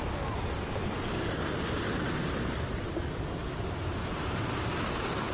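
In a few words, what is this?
wind and sea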